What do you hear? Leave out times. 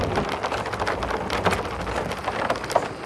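Bicycle rolling along a paved trail with a steady tyre hum that slowly drops in pitch.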